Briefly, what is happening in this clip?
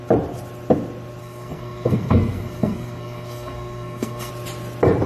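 Irregular knocks and clunks of metal parts and tools being handled in a cramped space under a car, some in quick clusters, over a steady hum.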